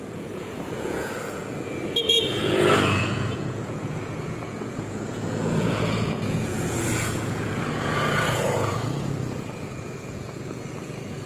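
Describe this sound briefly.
Road traffic with cars and motorcycles passing close by. Engine and tyre noise swells and fades several times over a steady low engine hum.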